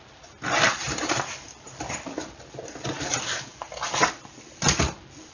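Light handling and rustling as a mesh zip pouch is handled and a roll of double-sided tape is taken out, a few short scrapes and taps, the sharpest about five seconds in.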